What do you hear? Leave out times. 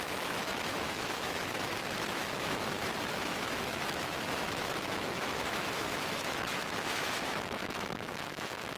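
Freefall wind rushing hard over the camera microphone during a tandem skydive: a steady, loud roar of air.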